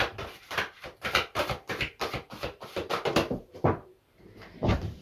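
A deck of oracle cards being shuffled by hand: a rapid run of papery flicks and riffles for about four seconds, then two soft knocks near the end.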